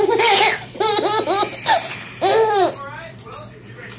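A young child laughing in several short, high-pitched bursts, dying down near the end.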